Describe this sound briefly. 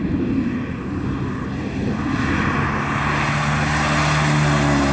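1982 Porsche 924's 2.0-litre four-cylinder engine through a Dansk exhaust.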